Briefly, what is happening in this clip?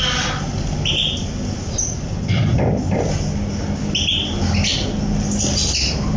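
European goldfinches chirping and twittering in short, high calls.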